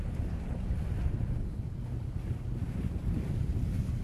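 Steady wind buffeting the microphone, with waves lapping against the boat.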